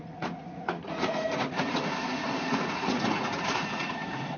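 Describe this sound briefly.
Inkjet all-in-one printer printing: a long, dense run of mechanical clicks and whirs from the print carriage and paper feed, in surges.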